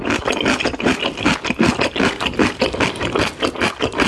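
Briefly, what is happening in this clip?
Close-miked wet chewing and lip-smacking of a person eating spicy braised pig's feet (jokbal), a dense run of quick clicks broken by a few short pauses between bites.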